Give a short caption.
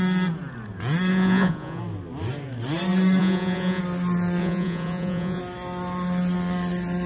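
Small two-stroke petrol engine of a 1/5-scale RC short course truck running at a steady high pitch.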